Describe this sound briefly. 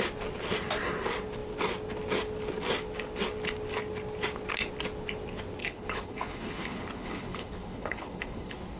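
A person chewing a mouthful of crisp biscuit sandwiched with cream and milk chocolate.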